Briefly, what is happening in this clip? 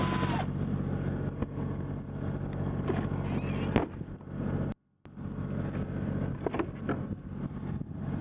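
Cordless drill-driver run in four short bursts, each spinning up to a steady whine and winding down, working the screws of a Losi 5ive T's aluminium chassis plate. A steady low hum runs underneath.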